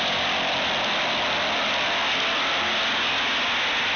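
A pack of stock cars racing past on an oval track, their engines loud and steady.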